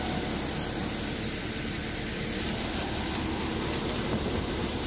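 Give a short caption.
John Deere 5055E tractor's diesel engine and a paddy thresher machine running together steadily under load, threshing rice.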